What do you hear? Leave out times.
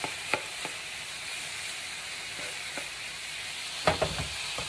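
Cubed seasoned chicken sizzling steadily in a nonstick frying pan as it is stirred. Scattered short knocks and clatters come through.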